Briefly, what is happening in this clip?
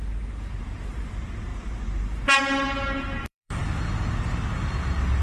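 Class 43 HST power car horn.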